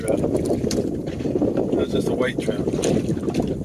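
Wind rumbling on the microphone aboard a drifting fishing boat, a steady rough low rumble, with a few light clicks. The rumble drops away suddenly at the very end.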